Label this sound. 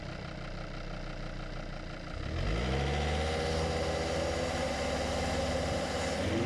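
car engine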